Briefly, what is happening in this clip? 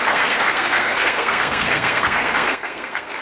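Audience applauding a swearing-in oath.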